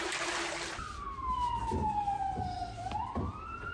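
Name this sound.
water, siren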